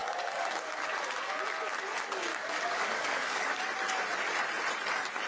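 Large audience applauding: dense, steady clapping with voices calling out among it.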